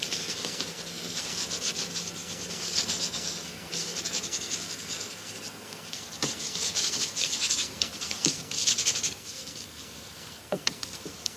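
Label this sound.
paintbrush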